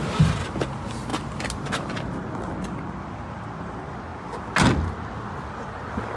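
A mini truck's cab door shut with one solid thud about four and a half seconds in, after a few light clicks and handling knocks.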